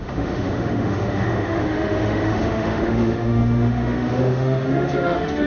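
Engine and road noise of a moving vehicle heard from inside the cabin, a steady low drone, with indistinct talking over it toward the end.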